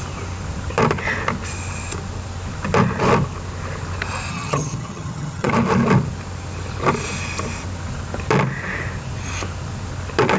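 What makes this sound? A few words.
drinking straw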